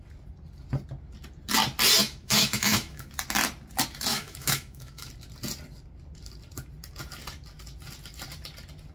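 Packaging being handled and torn open: a run of loud scraping, rustling bursts from about one and a half to four and a half seconds in, then lighter scattered clicks and rustles.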